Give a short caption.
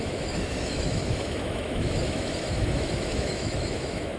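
Sea water washing and lapping against shore rocks.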